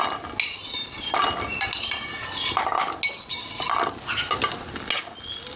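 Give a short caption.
A metal spoon clinking and scraping against a ceramic plate as chilies, garlic cloves and kencur are pushed off it onto a dry flat pan over a grill, with irregular light taps and knocks as they land and are moved about on the pan.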